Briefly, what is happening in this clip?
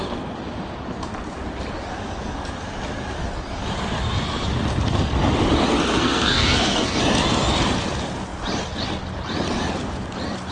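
Traxxas Maxx RC monster truck driving over a dirt trail: its electric motor whines and its tyres crunch.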